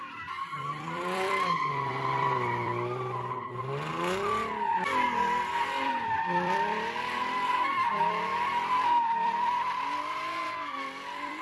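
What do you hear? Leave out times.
A car spinning its tyres on the spot with a steady tyre squeal.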